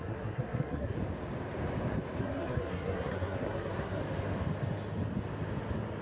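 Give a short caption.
Wind buffeting the microphone of a moving vehicle, with road and engine noise underneath, steady and loud throughout.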